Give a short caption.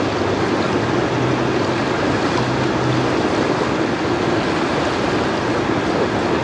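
Shallow river water rushing steadily over and between rocks in a rapid.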